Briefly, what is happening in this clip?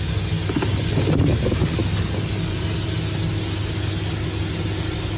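Steady low hum and hiss of room noise.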